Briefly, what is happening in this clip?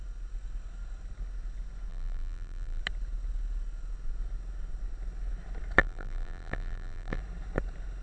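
Small trail motorbike being ridden over a rough dirt track.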